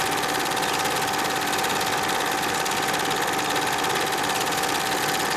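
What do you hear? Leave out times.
Old film projector running with a steady mechanical whir and hum and a few faint ticks, the kind of sound laid under silent-movie footage.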